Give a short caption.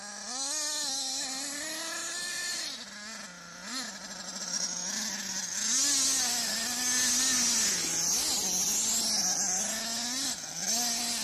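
Small engine of a radio-controlled model car, idling.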